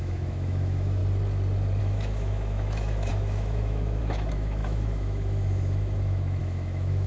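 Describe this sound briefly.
Kubota D902 three-cylinder diesel of a mini excavator running steadily while it digs, with scattered clicks and scrapes as the bucket works into the soil.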